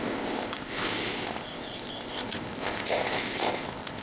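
Outdoor rustling with a few light knocks and two louder scuffs about three seconds in, and a short warbling bird trill about two seconds in.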